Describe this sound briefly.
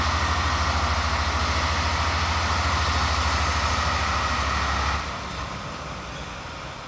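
Diesel locomotive engine idling with a steady, pulsing low rumble.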